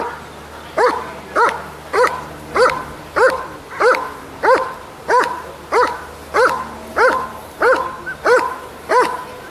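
A dog barking repeatedly at a steady, even pace, about one and a half barks a second, for some ten seconds.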